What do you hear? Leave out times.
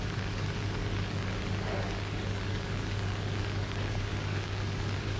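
Steady low electrical hum with an even hiss: the background noise of an old 1962 film soundtrack.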